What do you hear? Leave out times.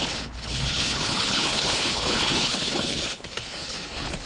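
Snowcaster wheeled snow pusher's plastic blade scraping snow along a concrete sidewalk: one long, even scrape.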